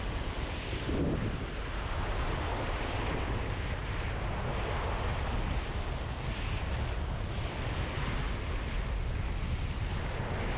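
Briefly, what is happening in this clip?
Strong wind buffeting the microphone: a loud, steady rush with a deep rumble underneath.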